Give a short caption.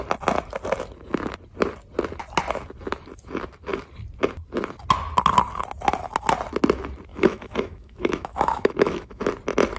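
Repeated bites and chewing of wet chalk coated in chalk paste: dense, irregular wet crunches as the chalk breaks between the teeth.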